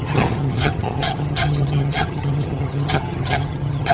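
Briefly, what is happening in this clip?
Cleaver chopping green onions on a round wooden chopping block.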